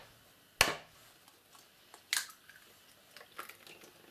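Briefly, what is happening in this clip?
Eggs being cracked and separated by hand over plastic bowls: a string of sharp cracks and taps of eggshell.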